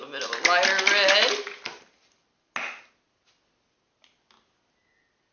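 A person's voice, heard briefly for about two seconds, then a single short sharp noise a little over two and a half seconds in.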